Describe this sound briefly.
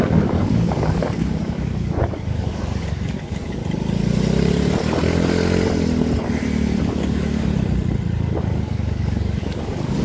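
Yamaha scooter's small engine running under way, its pitch rising and falling several times as the throttle is opened and eased in traffic, with wind noise on the microphone.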